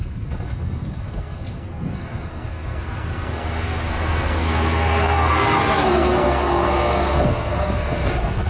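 A motor vehicle passes by. It grows louder to a peak about five and a half seconds in, and its pitch drops as it moves away, over a low rumble of wind on the microphone.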